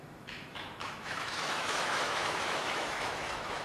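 An audience applauding, starting up about a second in, holding steady, and thinning out near the end.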